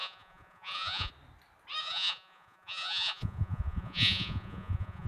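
Owl calling: four harsh, half-second calls about a second apart, then a hissier call. A low rumble comes in partway through.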